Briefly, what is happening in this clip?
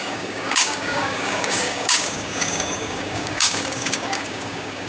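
Sharp plastic clicks and snaps from a toy lever-action shotgun being handled, about fifteen irregularly spaced clicks, some in quick pairs or triplets, over a faint steady hum.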